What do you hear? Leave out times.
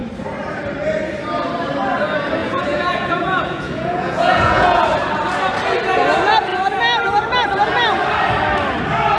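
Spectators' and coaches' voices calling out, echoing in a gymnasium.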